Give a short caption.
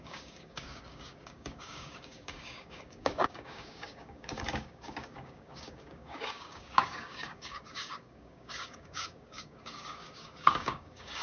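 Bookbinding folders and a hand rubbing and scraping over book cloth and binder's board, with scattered light taps and clicks as the cloth is pressed down onto the case.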